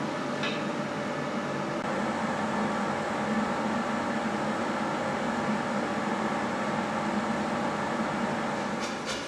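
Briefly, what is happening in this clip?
Blacksmith's hammer striking hot iron on an anvil in a fast run of blows, the anvil ringing with each strike.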